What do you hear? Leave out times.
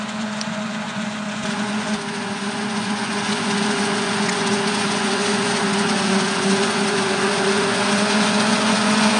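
Claas Jaguar 970 self-propelled forage harvester chopping maize, its engine and chopper making a steady drone, with the John Deere tractor hauling the silage trailer running alongside.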